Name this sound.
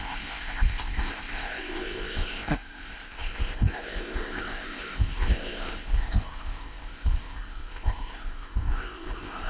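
moped engine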